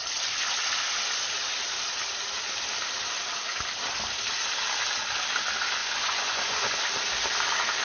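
Whole fish frying in hot oil in a deep pot: a dense, steady sizzling hiss as the fish are lowered in and the oil foams up. It cuts off suddenly near the end.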